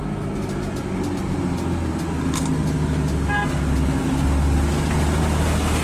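Car engine running steadily, growing a little louder, with a short high-pitched beep a little past the middle.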